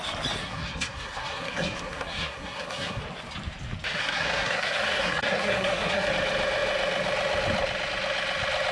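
John Deere compact tractor's diesel engine running as the tractor is driven off a flatbed trailer. About four seconds in the sound changes sharply to a steady engine note with a constant whine over it.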